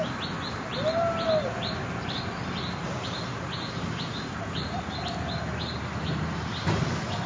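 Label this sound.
bird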